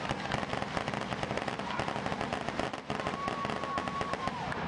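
Fireworks display with a dense, rapid crackle of small pops throughout. From about three seconds in, a steady high whistle holds for over a second and drops away at its end.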